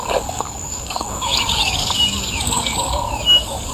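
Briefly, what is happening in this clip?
Savanna bush ambience: many small birds chirping and whistling over a steady high-pitched whine.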